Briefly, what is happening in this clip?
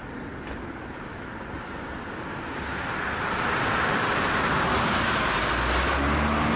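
BMW 4 Series Gran Coupe prototype driving past.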